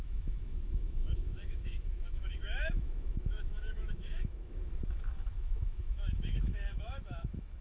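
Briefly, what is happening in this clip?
Wind buffeting the microphone on an open boat: an uneven low rumble with gusty thumps throughout.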